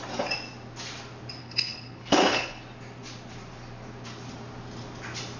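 Metal kitchen utensils and cookware clinking and clanking as they are handled, several sharp clinks ringing briefly; the loudest clank comes about two seconds in.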